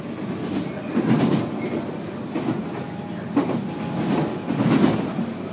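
JR 719 series electric train running at speed, heard from inside the passenger car: steady wheel and track noise, with a few louder clacks as the wheels pass over rail joints.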